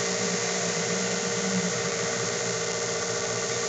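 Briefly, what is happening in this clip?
Van de Graaff generator and high-frequency pulse generator of a homemade electrostatic ion engine running: a steady electrical hum and buzz over an even hiss.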